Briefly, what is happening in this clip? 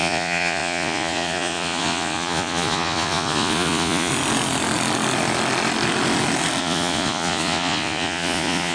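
Racing go-kart engines running hard as the karts lap the track. Their pitch rises and falls in repeated swells as they go around and pass by.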